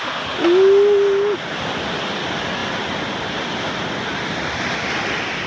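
Small ocean waves breaking and washing around, with some wind on the microphone. About half a second in, a person lets out a held one-note whoop lasting about a second, the loudest sound.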